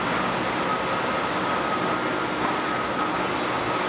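Heavy construction machinery running steadily, an even mechanical noise with a thin, steady high whine over it.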